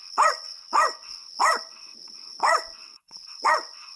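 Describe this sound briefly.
Chihuahua barking over and over.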